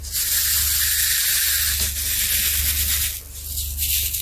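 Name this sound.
plastic beads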